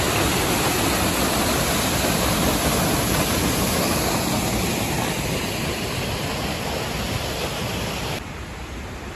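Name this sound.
waterfall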